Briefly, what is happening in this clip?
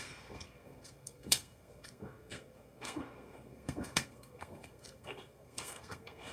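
Plastic retaining clips of a Lenovo A5500-HV tablet's back cover snapping loose as an opening tool is worked around the edge.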